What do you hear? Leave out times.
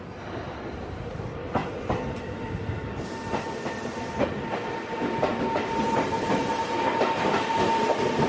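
Tokyo Metro 03 series electric train pulling away from a station platform.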